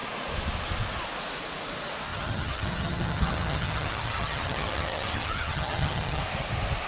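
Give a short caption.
Waterfall: a steady rush of falling water, with a few low rumbles mixed in.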